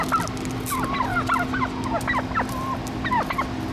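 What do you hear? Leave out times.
A flock of wild turkeys making many short, squeaky calls, scattered in quick clusters, each a brief rising or falling squeak.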